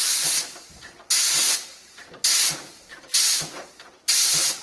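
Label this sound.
compressed air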